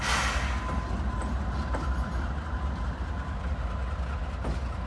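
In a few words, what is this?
diesel locomotive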